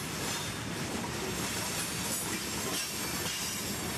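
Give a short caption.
A freight train's tank cars and covered hopper cars rolling past over a road crossing: a loud, steady rumble of steel wheels on rail that does not let up.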